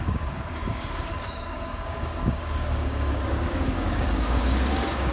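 Low rumble of vehicles at a level crossing while the barriers lift, growing louder toward the end, with wind buffeting the microphone.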